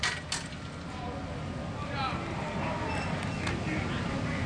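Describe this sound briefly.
Open-air ambience of a football practice: distant, indistinct voices of players and coaches over a steady low rumble.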